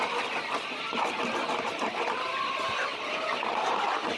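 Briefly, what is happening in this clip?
Chickens clucking, many short calls overlapping throughout.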